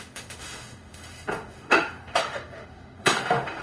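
Ceramic dinner plates clattering and clinking against each other and the counter as they are put away from the dishwasher: a series of sharp clacks, grouped around the middle and again near the end.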